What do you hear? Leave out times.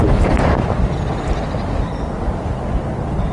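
Water splashing as a hooked roach thrashes at the surface and is drawn over the landing net.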